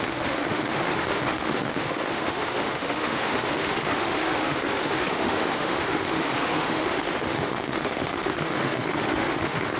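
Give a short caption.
Rain falling steadily on wet street paving, a dense, even hiss.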